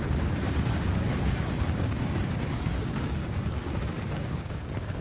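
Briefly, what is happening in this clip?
Outboard-powered speedboat running at high speed on open water.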